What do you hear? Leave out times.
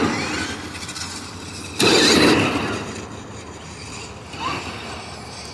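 Electric RC rock crawler's motor and geared drivetrain whining.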